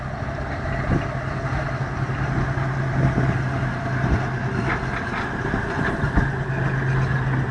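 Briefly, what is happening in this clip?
Class 03 diesel shunter running slowly past with a short goods train.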